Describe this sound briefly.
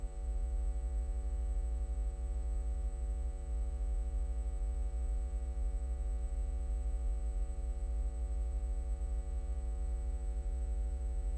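Steady electrical hum with a faint high-pitched whine, unchanging throughout; no engine or water sound can be made out.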